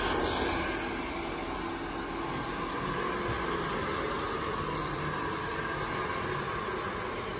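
Hand-held hair dryer running steadily, blowing air with a motor hum. It drops away near the end.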